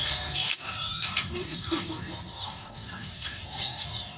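A bird chirping over and over: short, high notes that fall in pitch, about one a second. A few sharp clicks are heard along with it.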